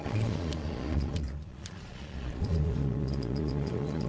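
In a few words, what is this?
boat engine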